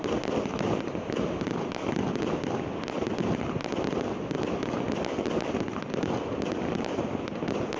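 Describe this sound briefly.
A 250-shot, 1-inch-calibre fireworks cake firing continuously.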